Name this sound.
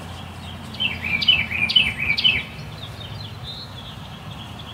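songbird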